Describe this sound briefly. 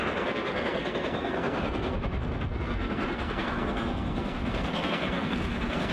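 NZR Ww class steam tank locomotive hauling a passenger train past, with rapid exhaust beats and the clatter of wheels over rail joints.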